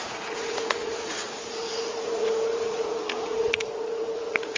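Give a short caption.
Wind buffeting the microphone in gusts, with reeds and bushes rustling. A steady low hum runs underneath.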